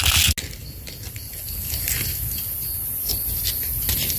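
Dry leaf litter rustling and crunching for about half a second, then a steady high-pitched insect drone with faint scattered crackles of leaves.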